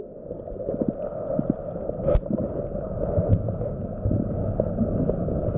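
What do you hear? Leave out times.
Muffled water sloshing and gurgling, heard through an underwater camera housing moving in and under the sea, with scattered sharp clicks or knocks.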